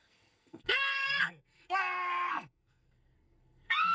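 A woman's voice making two drawn-out, wordless sounds, each under a second long, the second a little lower in pitch.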